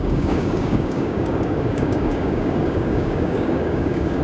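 Subway train running, heard from inside the car: a steady rumble of the wheels on the rails with a few faint ticks.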